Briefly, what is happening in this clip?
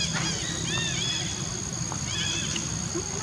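Animal calls.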